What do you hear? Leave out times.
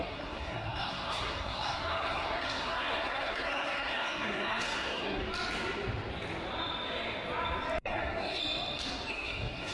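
Indoor hockey game sounds echoing in a large sports hall: sharp clacks of sticks striking the ball and the ball hitting the side boards, players' shoes squeaking on the hall floor, and players calling out.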